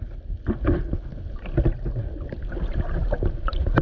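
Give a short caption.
Churning whitewater rushing over a submerged camera.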